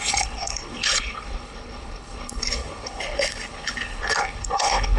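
A soft silicone cake mold being worked and peeled off a moist dessert, with scattered soft squishes and rubbery handling noises. A few sharper clicks come in the second half as the dessert is set down on a plate.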